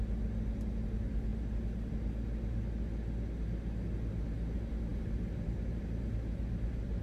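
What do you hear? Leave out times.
Steady low rumble of a car driving at motorway speed on a wet road, heard from inside the cabin: road and engine noise.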